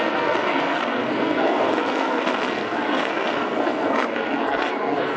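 Twin Eurojet EJ200 turbofans of a Eurofighter Typhoon at high power with afterburner lit: a steady, loud jet roar that starts to crackle about two and a half seconds in.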